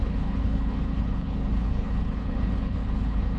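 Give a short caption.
Volvo EC220 excavator's diesel engine running at a steady speed, heard from inside the cab.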